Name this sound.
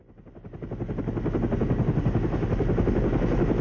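helicopter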